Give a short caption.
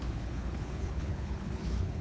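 Steady low rumble inside the cabin of a parked Airbus A320 during boarding, with a few faint, brief higher sounds.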